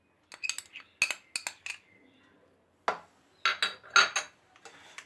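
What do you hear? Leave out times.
A metal spoon clinking and scraping against a small dish and the rim of a bowl, in scattered sharp clicks.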